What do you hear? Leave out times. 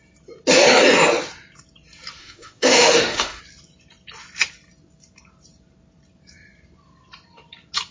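Close-up mouth sounds of eating corn on the cob: sparse wet clicks and smacks of chewing.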